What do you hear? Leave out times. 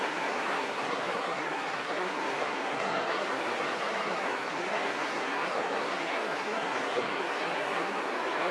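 Steady, even rushing noise in a large train station hall, with no rhythm or tone, starting suddenly at a cut and holding one level.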